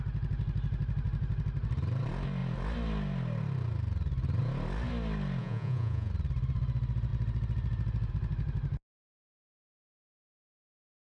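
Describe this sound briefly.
VOGE motorcycle engine idling steadily.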